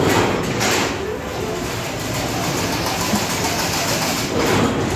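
Automatic chain link fence machine running with a steady mechanical noise, louder swells about half a second in and again near the end.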